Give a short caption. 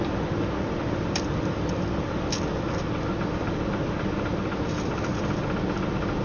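Soft-serve ice cream machine running with a steady mechanical hum while it dispenses into a cone, with a few faint clicks.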